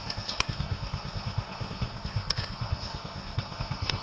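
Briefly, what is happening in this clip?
Motorcycle engine running with a steady, fast putter.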